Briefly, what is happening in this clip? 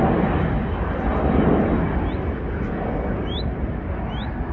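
Rolls-Royce Trent XWB engines of an Airbus A350-900 airliner, a broad jet rumble fading slowly as it climbs away after takeoff.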